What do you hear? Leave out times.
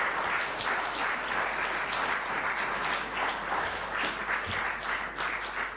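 Audience applauding.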